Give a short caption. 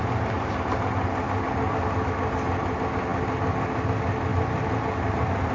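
A steady machine hum with several constant tones.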